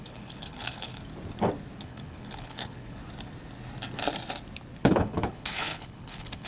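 Galvanised steel chainmail rings clinking and jingling as the mesh is handled and a ring is worked into it with pliers: scattered metallic clicks and short jingles, the loudest jingles about two-thirds of the way in.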